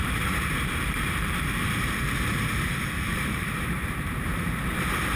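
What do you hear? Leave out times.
Steady wind rushing over a GoPro's microphone during a paraglider flight, with a low rumble that swells and eases slightly.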